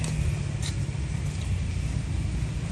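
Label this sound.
vehicle engine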